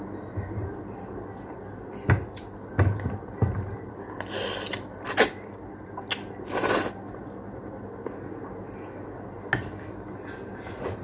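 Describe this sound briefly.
A person eating Maggi instant noodles: quiet chewing and small mouth clicks.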